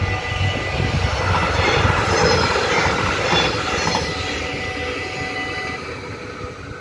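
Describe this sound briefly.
Level-crossing warning bells ringing steadily while a Stadler GTW diesel multiple unit passes over the crossing.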